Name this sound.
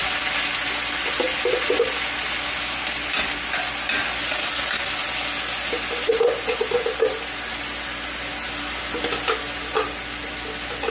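frying food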